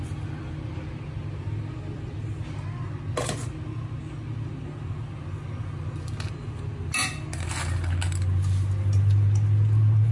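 Steel spoon clinking against a cooking pot while rice is spread into layers: a few scattered sharp clinks, the loudest a little past halfway, over a steady low hum that grows louder in the second half.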